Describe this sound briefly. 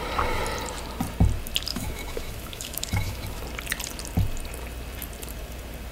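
Close-miked, quiet eating of noodles: soft chewing and sucking-in of noodle strands, heard as scattered small wet clicks.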